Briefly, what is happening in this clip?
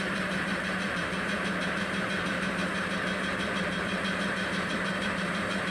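DE10 diesel-hydraulic locomotive's V12 diesel engine idling.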